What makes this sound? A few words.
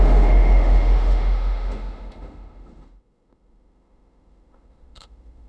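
locomotive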